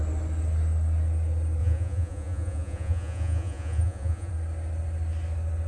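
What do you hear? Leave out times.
Vaporetto water bus's diesel engine rumbling with a high whine.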